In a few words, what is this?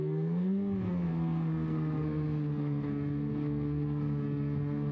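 snowmobile engine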